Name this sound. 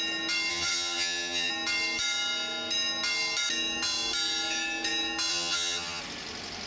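church bell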